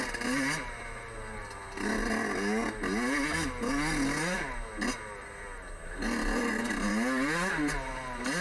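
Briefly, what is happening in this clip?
Fantic 50 Scuderia's small two-stroke engine revving up and down over and over as the bike is ridden along a rough dirt trail, easing off now and then.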